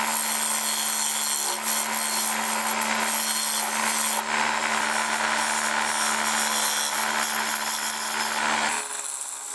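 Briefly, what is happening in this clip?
Wood lathe spinning a basswood disc while a turning tool cuts across its face: a steady hiss and rasp of shavings peeling off over the lathe's hum.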